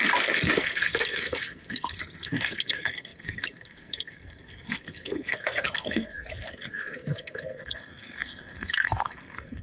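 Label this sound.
water splash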